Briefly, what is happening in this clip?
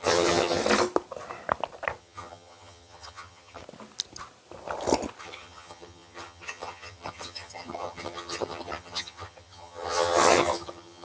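A person eating oyster noodle soup.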